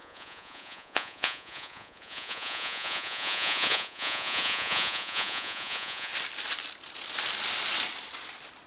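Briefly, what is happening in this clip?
Plastic bubble wrap crinkling and rustling as a camera body is unwrapped by hand.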